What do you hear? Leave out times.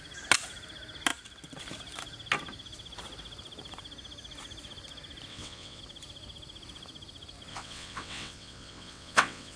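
Sharp, irregular chopping knocks on wooden and bamboo stakes, as a spit frame is cut and set up over a campfire.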